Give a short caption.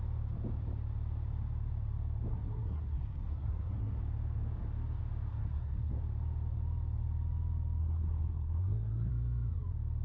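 Engine and road noise of a moving vehicle on the go, running steadily.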